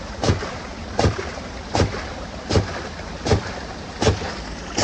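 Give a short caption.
Cast-iron Vulcan hydraulic ram pump cycling.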